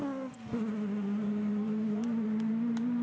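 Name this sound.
rally car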